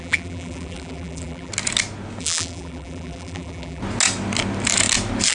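Leica MP rangefinder's mechanical cloth focal-plane shutter and controls clicking: a few light clicks, then a sharp, loud shutter click about three and a half seconds in, followed by a quick cluster of clicks near the end.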